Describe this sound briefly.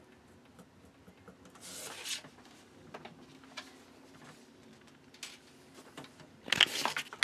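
A paper template rustling and sliding as it is handled on a pine board, with scattered light taps and clicks.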